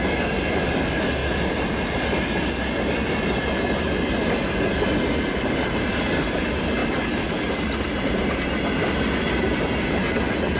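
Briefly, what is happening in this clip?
Freight train of open gondola wagons rolling past, wheels clattering on the rails with a thin, high squeal.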